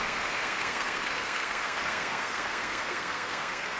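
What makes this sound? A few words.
applause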